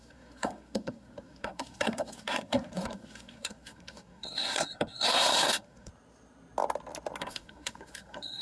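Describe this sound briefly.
Cordless drill with a nut-driver socket spinning out quarter-inch hex-head screws in short runs.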